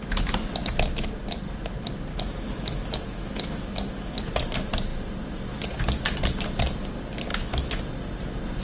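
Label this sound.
computer keyboard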